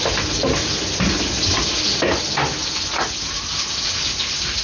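Rolling pin working bazlama dough on a floured wooden counter, giving several sharp knocks, the loudest about two seconds in. Under it a steady faint hiss of a flatbread cooking in a hot electric pan.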